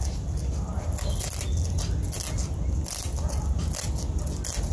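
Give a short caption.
Sulphur-crested cockatoo biting and crunching a biscuit held in its foot.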